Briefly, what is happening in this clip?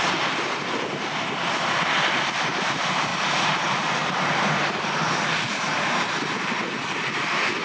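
Boeing 737 jet engines running loud and steady as the airliner taxis and turns close by.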